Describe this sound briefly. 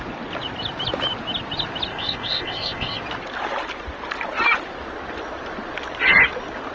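Frogs calling.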